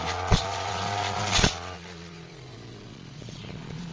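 Brush cutter engine running at full throttle while cutting, with two sharp knocks as the blade strikes woody stems. About halfway through the throttle is released, and the engine note falls steadily and settles into a pulsing idle.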